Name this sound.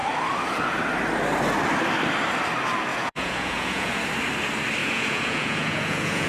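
siren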